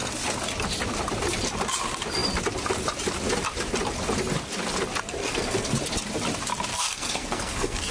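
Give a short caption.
Pigeon feed of hard grain and pellets clattering in plastic feeders, a dense, continuous run of small hard clicks as the feed is given out and the pigeons peck at it.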